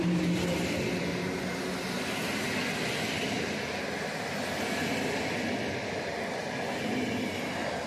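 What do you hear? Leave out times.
Passenger train hauled by an electric locomotive passing along the platform.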